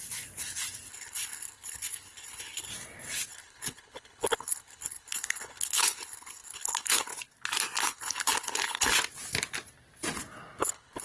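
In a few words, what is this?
card pack wrapper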